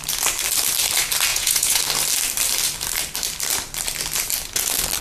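Crinkly wrapping handled and pulled open by hand: a dense run of small crackles, with a couple of sharper ones near the end.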